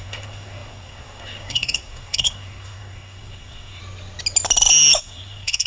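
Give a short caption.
Spider monkeys calling.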